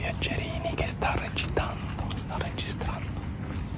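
Hushed, whispered voices of a few people talking quietly, faint over a low steady rumble.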